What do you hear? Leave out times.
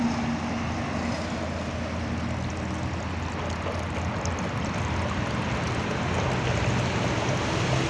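Small garden fountain's water trickling and splashing onto its turning plastic water wheel, steady throughout, with a low steady hum underneath.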